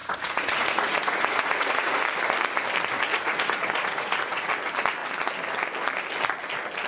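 Audience applauding: many people clapping together, starting suddenly and holding steady, easing a little near the end.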